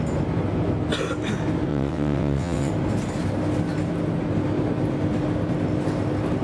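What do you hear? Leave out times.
Volvo B7TL double-decker bus's diesel engine running, with the loud cooling fan's steady drone, heard from the upper deck.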